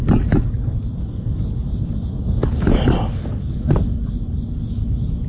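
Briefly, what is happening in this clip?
Twigs and branches of a shrub being pulled and handled, giving several sharp snaps and clicks.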